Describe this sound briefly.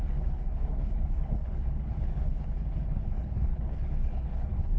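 Scania truck's diesel engine running steadily at low revs, heard from inside the cab as a constant low rumble.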